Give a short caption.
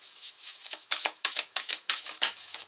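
A deck of chakra oracle cards being shuffled by hand: a run of quick, irregular card clicks and flicks.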